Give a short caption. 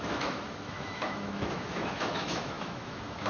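Car-plant machinery on a paint-shop line.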